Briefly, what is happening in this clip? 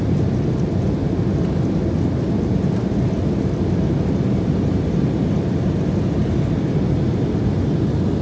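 Jet airliner cabin noise in cruise flight: the steady low rumble of the engines and airflow heard from a window seat inside the cabin.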